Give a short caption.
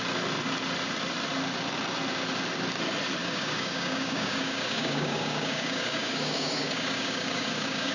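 Drill press running and boring holes in a wooden box, the motor humming steadily under the noise of the bit cutting the wood.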